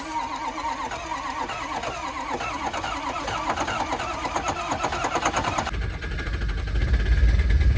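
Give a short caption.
Ford Power Stroke diesel cranking on the starter in freezing cold.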